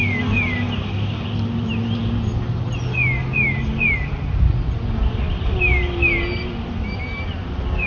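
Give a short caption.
Honeybees humming around an open hive, a low wavering drone.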